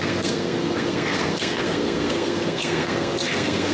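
Close-miked eating sounds: irregular wet squishes and smacks from rice and pork curry being mixed by hand and chewed, over a steady low hum.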